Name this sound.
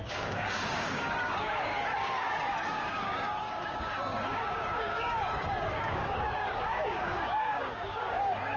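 crowd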